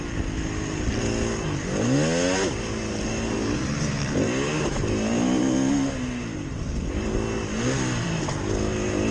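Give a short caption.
KTM 350 EXC-F's single-cylinder four-stroke engine at race pace, revving up and dropping back again and again as the rider shifts gears and throttles through the bends.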